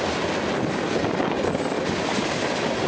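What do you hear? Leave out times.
Freight cars of a CSX mixed freight train rolling past close by: a steady, loud rush of steel wheels on the rails with clattering over the rail joints.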